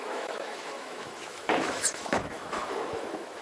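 A bowler's delivery of a Storm Super Nova bowling ball. Midway through there is a short high squeak and a sharp thud as the ball is laid onto the lane, then the ball rolling away down the lane.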